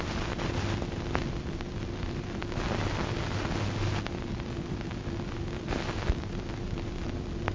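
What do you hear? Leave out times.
Surface noise of an old film soundtrack.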